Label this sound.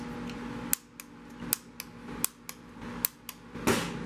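clicks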